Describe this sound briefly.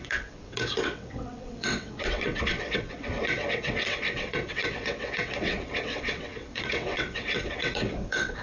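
Metal spoon stirring a thick spice-and-oil marinade in a white ceramic bowl.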